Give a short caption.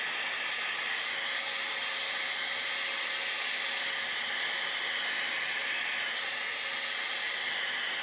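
Handheld hair dryer blowing steadily, heat-setting freshly airbrushed paint on a fishing lure: an even rush of air with a faint motor hum.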